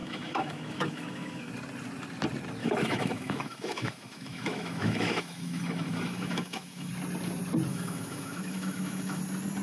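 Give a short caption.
Irregular clicks, taps and scrapes of hand work with small tools, in scattered bursts.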